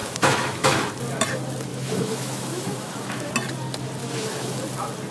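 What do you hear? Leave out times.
Hotteok frying in oil on a flat griddle, sizzling steadily, while a metal hotteok press knocks against the griddle in quick runs of strokes as the dough balls are pressed flat.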